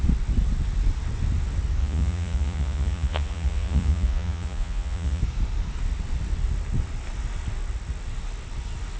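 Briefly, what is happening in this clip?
Wind buffeting an outdoor microphone: a low, uneven rumble that surges and eases, over a faint, steady high-pitched whine.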